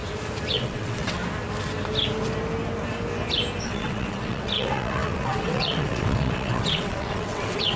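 Bees buzzing in a low hum as three of them tumble together on top of one another at a wall nest hole, with a short low rumble about two-thirds of the way in. A bird's short high chirp repeats about once a second over it.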